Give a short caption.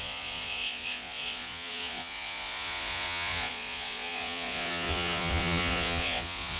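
Electric rotary hammer with a chisel bit chipping concrete, a fast rattling hammering that runs nearly the whole time with small swells and dips as the bit bites and is repositioned.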